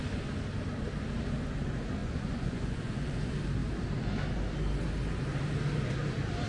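City street traffic: a motor vehicle engine running with a steady low hum over a constant wash of traffic noise.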